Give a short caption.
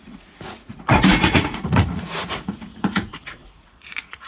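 A last metal tap on the loose battery terminal clamp.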